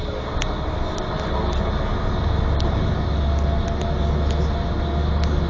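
Inside a moving intercity coach: steady low engine and road drone, with a few light clicks and rattles from the cabin.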